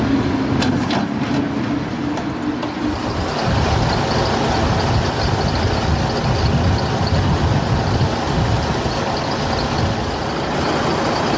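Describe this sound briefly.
Diesel engines of old Mercedes-Benz dump trucks running as the trucks drive, a steady loud drone.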